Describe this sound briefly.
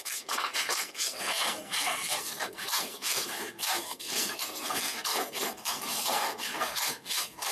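Trowel scraping and rubbing over a damp sand-and-cement mortar bed as it is spread and levelled, in quick, irregular gritty strokes.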